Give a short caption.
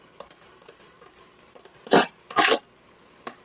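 Light scattered clicks and taps from a plastic food container being handled over stovetop pots.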